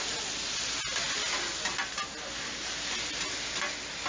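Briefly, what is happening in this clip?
Pork intestines and shredded cabbage sizzling on a hot flat griddle, stirred and scraped with metal spatulas that click against the plate.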